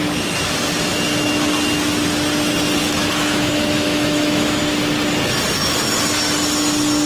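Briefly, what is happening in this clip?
Woodworking workshop machinery running steadily with a constant hum, with sharp wooden knocks and bangs now and then.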